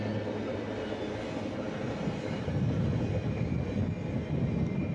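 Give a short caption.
Freight train of empty intermodal well cars rolling past on the rails: a continuous rumble and rattle of wheels and cars.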